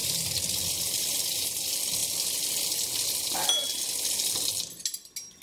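Kitchen faucet running a steady stream into a stainless steel sink while a metal tablespoon is held under it. The water shuts off about four and a half seconds in, followed by a few light clinks of metal in the sink.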